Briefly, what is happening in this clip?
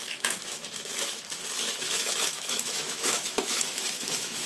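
Clear plastic packaging bag crinkling and crackling as hands pull it open and slide a boxed camera out of it. The crackling goes on unevenly.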